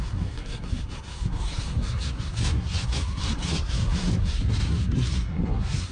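Paint roller rolling wet paint over a rough concrete wall: a quick run of scratchy, rasping strokes through the middle, over a steady low rumble.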